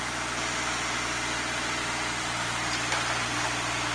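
JCB 8014 CTS mini excavator's diesel engine running steadily while the machine digs, with a faint click about three seconds in.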